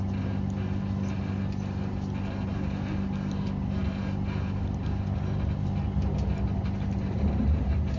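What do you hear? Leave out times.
Inside an Airport Rail Link electric train running along elevated track: a steady low rumble of the train in motion with a constant low hum underneath.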